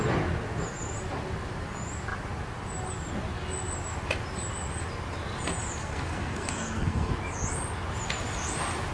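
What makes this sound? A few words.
bird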